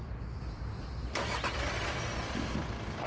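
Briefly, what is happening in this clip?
Car engine running, heard from inside the cabin.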